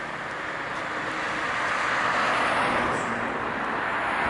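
Cars passing on a road, with a rushing tyre noise that swells as one goes by about two seconds in and another near the end.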